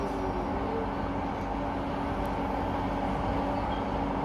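Light rail train running along its track, heard from inside the front cab: a steady rumble of wheels on rail with a constant motor hum.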